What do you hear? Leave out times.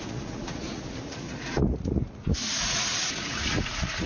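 Hot fish broth being poured from a large metal bowl through a wire hand sieve into a metal pot, the liquid splashing and running steadily.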